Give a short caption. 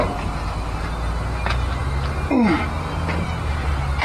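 Scattered clicks and knocks of hand tools and metal hardware as a mud flap is fastened by hand inside a pickup's front wheel well.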